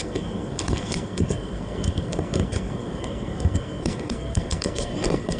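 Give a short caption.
Typing on a computer keyboard.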